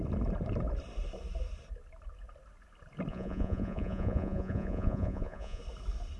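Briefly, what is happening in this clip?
Scuba diver breathing through a regulator underwater.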